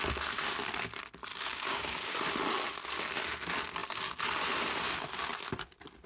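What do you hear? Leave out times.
Small tumbled stones and crystal chips rattling and clattering against each other in a plastic bin as they are stirred and shifted by hand.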